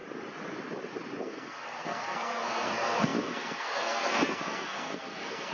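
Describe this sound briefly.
Cessna Caravan single-engine turboprop taxiing past, its engine and propeller running with a steady buzzing drone.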